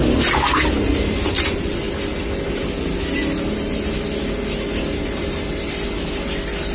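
Water flowing steadily through a garden-hose siphon draining an aquarium, with two short knocks about a half and one and a half seconds in.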